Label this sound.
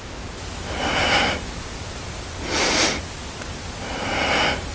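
breathing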